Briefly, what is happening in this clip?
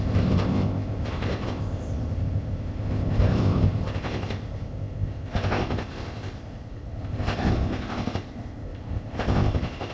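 A freight train's cars rolling past at close range: a steady rumble of steel wheels on rail.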